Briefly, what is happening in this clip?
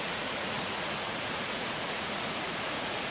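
Waterfall about 15 metres high pouring onto rocks: a steady, unbroken rush of falling water at an even level throughout.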